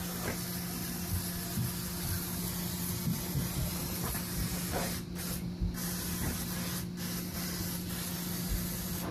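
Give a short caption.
WD-40 aerosol can spraying oil onto bare cast-iron cylinder bores to keep off rust.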